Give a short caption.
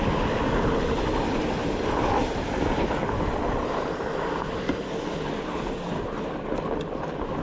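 Riding noise from a studded Trek Farley 7 fat bike: the 27.5 x 4.5 studded tyres rolling steadily over an icy snow trail, with wind on the microphone.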